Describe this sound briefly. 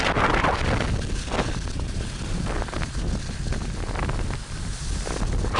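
Wind buffeting the microphone of a camera carried by a skier on the move, a loud steady rumble.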